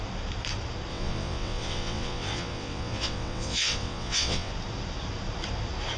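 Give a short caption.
Painter's tape being pulled from its roll and torn off in a handful of short, separate rasps.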